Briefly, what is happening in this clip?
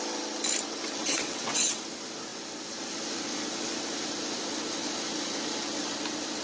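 A steady mechanical hum, like a fan or other running machine.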